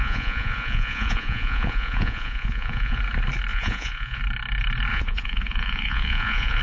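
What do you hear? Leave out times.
Downhill mountain bike descending a rough dirt trail, heard through action cameras riding with it: a continuous rumble and rush of tyres and wind, broken by frequent sharp rattles and knocks from the bike over the terrain.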